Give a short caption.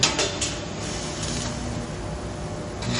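Fiber laser cutting sheet metal with compressed air as the assist gas: a loud hiss of air from the cutting head, starting and stopping with each cut, with a low hum during each stretch of cutting.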